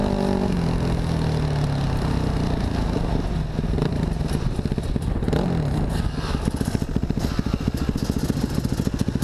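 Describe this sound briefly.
Dirt bike engine heard from the rider's helmet.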